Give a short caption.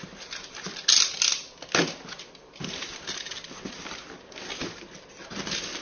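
Cardboard shipping box being opened.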